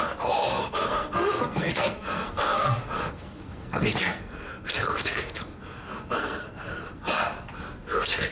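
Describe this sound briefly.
A man gasping and breathing hard in irregular, noisy gasps.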